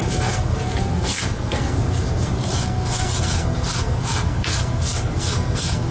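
Hand scrubbing along a steel auger bit, in repeated scraping strokes at about two to three a second, rubbing off the gray residue left by the vinegar rust removal. A single sharp knock sounds about a second in.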